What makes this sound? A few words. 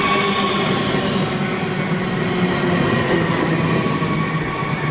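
electric train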